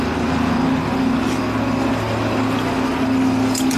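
A steady low hum of two held tones, with a few sharp clicks near the end.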